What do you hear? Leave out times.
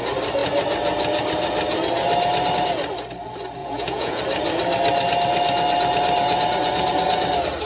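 Singer Heavy Duty 44S electric sewing machine stitching through layered denim, its motor running up to speed and easing off in three runs with two brief stops, the last run the fastest and loudest.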